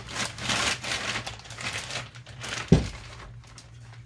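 Clear plastic bag crinkling and rustling as a wooden rifle stock is pulled out of it, with a single low thump about three seconds in as the stock comes down on the workbench.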